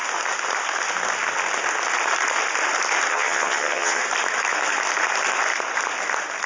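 Audience applauding: many hands clapping at a steady level, cut off suddenly at the very end.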